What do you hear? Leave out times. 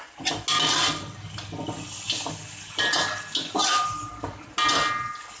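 Metal slotted spatula scraping and clanking against a wok while chicken pieces are stirred through a thick red chilli sauce.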